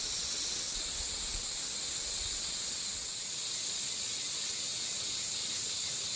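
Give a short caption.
Steady high-pitched chorus of forest insects, an even hiss that shifts slightly a few times.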